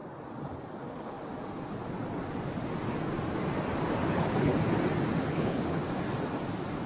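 A rushing noise that swells to its loudest about halfway through and then eases off.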